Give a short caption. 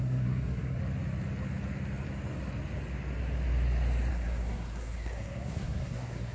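Road traffic: motor vehicles passing.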